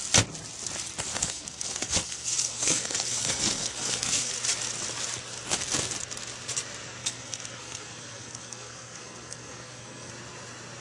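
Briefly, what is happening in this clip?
Microwave oven running with a foil-layered MRE pouch inside: a steady hum under crackling and popping from the foil arcing and burning through.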